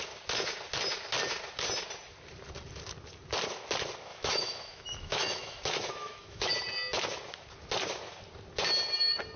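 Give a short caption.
Handgun fired in fast strings of shots.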